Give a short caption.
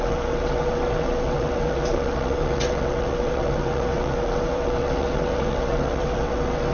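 Steady electrical hum and hiss with one constant mid-pitched tone, like a fan or appliance running.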